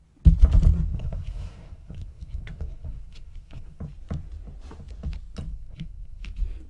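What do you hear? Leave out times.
A cat rubbing against a close microphone.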